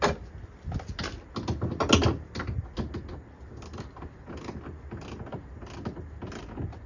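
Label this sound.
hand tools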